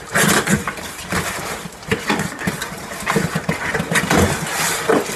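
Cardboard carton and its packaging being handled as the box is opened and rummaged through: irregular rustles, scrapes and knocks, the sharpest about four seconds in.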